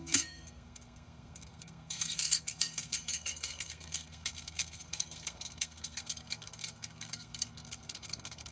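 Metal golf-green hole cutter being worked down into the turf: a quick run of irregular gritty clicks and scrapes from about one and a half seconds in, after one sharp click near the start. A steady low hum runs underneath.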